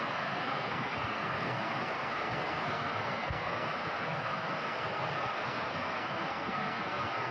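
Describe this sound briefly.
Shallow stream flowing over rocks: a steady rush of water.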